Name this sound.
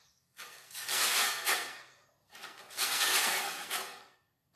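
trowel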